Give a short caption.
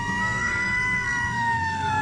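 Fire engine siren heard from inside the cab, wound up again and again: each rise is quick and each fall a long, slow glide down. Underneath is the truck's steady engine drone, which changes pitch a few times.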